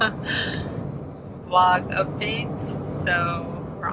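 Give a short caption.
Steady road and engine noise inside a moving car's cabin at highway speed.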